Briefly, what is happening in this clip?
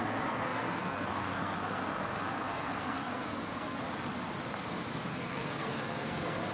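Steady vehicle noise: car engines running and road traffic, with a low hum throughout.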